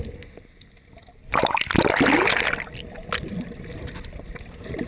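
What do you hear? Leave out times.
Muffled underwater sound through a GoPro dive housing: water sloshing and gurgling around the camera, with scattered sharp clicks and knocks.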